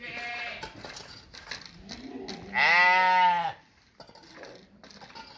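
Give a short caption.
Young Turkish dumba (fat-tailed sheep) ram lamb bleating.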